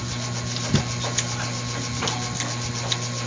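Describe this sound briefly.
A steady low hum with a few soft, scattered clicks and taps of a metal spoon in a bowl of rice while eating.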